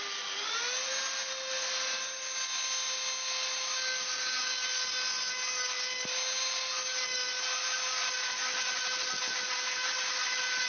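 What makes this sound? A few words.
pencil grinder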